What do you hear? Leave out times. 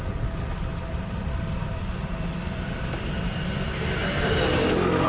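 Steady rumbling wind noise on a camera microphone carried on a moving road bicycle.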